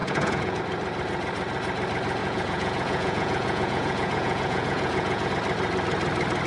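A home-made battery-powered toy tractor's small motor and drive running: a loud, steady, engine-like mechanical drone that starts abruptly and cuts off suddenly near the end.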